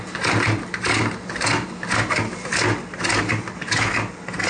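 A chocolate bar being grated on a stainless steel hand grater: repeated scraping strokes, about two a second.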